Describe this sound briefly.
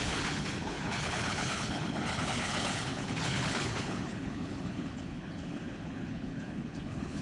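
Freight train's cars rolling past at speed.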